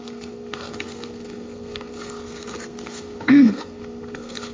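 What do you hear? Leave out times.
Close-up chewing and crunching of a Doritos taco, with small clicks of a metal spoon and rustles of the foil wrap, over a steady low hum.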